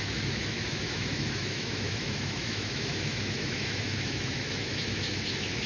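Steady, even rushing outdoor noise, heaviest in the low end, with a few faint high chirps near the end.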